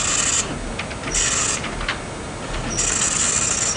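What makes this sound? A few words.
machine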